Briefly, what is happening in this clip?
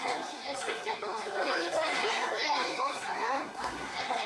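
A group of young children chattering and calling out over one another, several voices at once.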